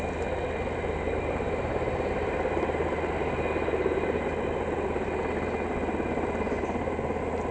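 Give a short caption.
F-15 fighter jet's twin turbofan engines running at low power during its landing roll-out, a steady, even jet noise.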